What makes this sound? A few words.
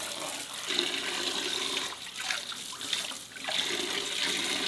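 tap water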